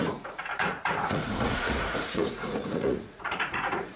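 Plastic milk jugs and containers being handled on a stainless steel counter: a few sharp knocks, the loudest at the very start and about a second in, with a scraping rustle between them and lighter knocks later.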